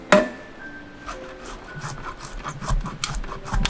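Block of cheese grated on a metal box grater: quick scraping strokes, about four a second, from about a second in. A single sharp knock comes just before them.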